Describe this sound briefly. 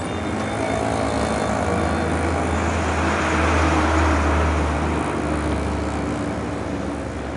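Motor traffic passing on a highway.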